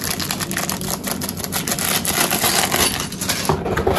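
Soft, irregular crinkling and rustling of plastic packaging with light clicks and taps as small keyboard accessories are handled.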